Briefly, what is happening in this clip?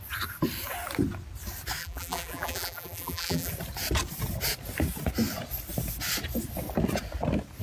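A pet animal breathing and scuffling during play, with many irregular short clicks and knocks.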